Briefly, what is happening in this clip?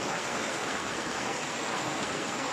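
Stream water running steadily, an even rushing that does not change.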